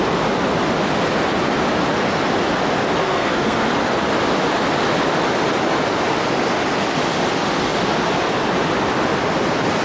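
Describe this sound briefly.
Sea surf breaking over coastal rocks: a steady, even rushing hiss.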